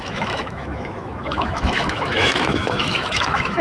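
Seawater sloshing and splashing right against a phone's microphone held at the surface by a swimmer, with small clicks and gurgles; the splashing grows louder about halfway through.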